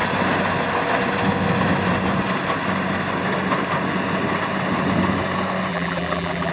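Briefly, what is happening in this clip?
Rice combine harvester's engine running steadily at working speed.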